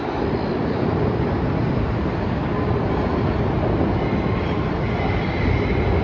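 Steady rumble of city traffic heard from high above the streets, with wind gusting on the microphone toward the end. A faint high squeal comes in about halfway.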